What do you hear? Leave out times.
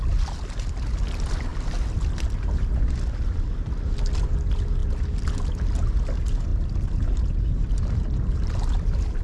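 Wind buffeting the microphone over water lapping against a small skiff's hull, with scattered knocks and clicks.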